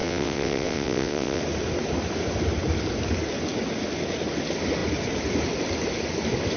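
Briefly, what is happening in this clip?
Small stream's water running steadily: a continuous, even rushing with no pauses.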